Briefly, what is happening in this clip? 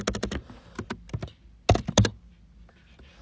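Fingers tapping and typing on a smartphone touchscreen held close to its microphone.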